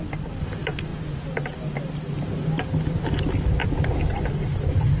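Underwater sound picked up by a camera submerged in shallow sea water: a steady muffled low rumble with scattered faint clicks and ticks, a few each second.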